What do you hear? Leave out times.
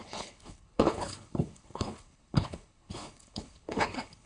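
Knife cutting through raw boned leg of lamb on a cutting board as the muscles are separated, with the meat pulled apart and handled.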